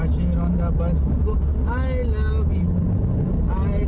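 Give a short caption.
Steady low rumble of road and engine noise heard inside a moving car.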